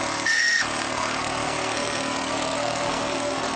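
Quad-bike ATV engine running steadily while riding, with wind rushing over the microphone. A brief high-pitched sound cuts through about half a second in.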